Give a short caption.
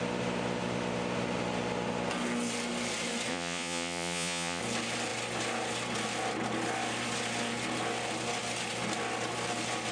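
Tractor-mounted Posch post peeler running with a steady machine hum.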